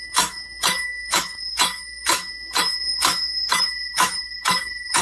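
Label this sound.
metronome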